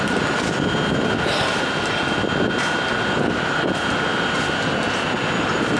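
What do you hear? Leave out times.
Continuous city traffic noise heard from high above the street.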